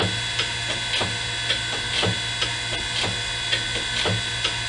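Surface grinder running: a steady motor hum with a regular ticking, about two ticks a second, every other tick stronger.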